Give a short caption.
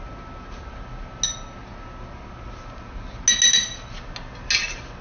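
A dish clinking as it is knocked.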